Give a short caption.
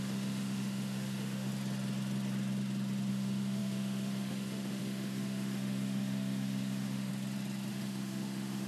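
Small compact tractor engine running steadily at an even pitch, with slight swells in loudness.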